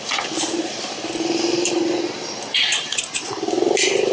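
Baby long-tailed macaque suckling at its mother's teat: scattered wet clicking and smacking, several in quick succession about two and a half seconds in.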